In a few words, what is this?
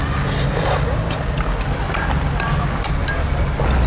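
chopsticks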